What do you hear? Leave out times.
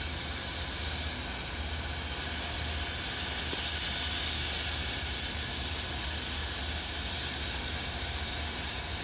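Oxy-fuel cutting torch on an automated carriage hissing steadily as its flame cuts through thick steel plate.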